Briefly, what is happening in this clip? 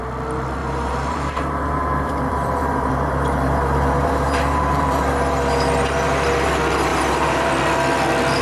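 Farm tractor's diesel engine running steadily as it pulls a seed drill across tilled soil, slowly growing louder as it comes nearer.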